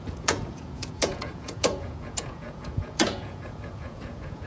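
Circuit breakers in a pool-equipment breaker panel being switched back on to restore power to the pump: a run of about nine sharp clicks and snaps over some three seconds, the loudest about half a second in and near the end of the run.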